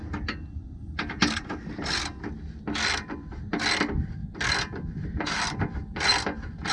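Socket ratchet wrench clicking in repeated strokes, about one every three-quarters of a second, as the handle is swung back and forth on a bolt. The bolt will not come off because something beneath it turns along with it.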